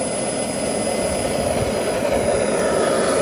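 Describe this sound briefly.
Twin propellers of an RC scale OV-10 Bronco model running on the ground, mixed with the simulated turboprop sound from its onboard sound module; the steady propeller noise grows a little louder.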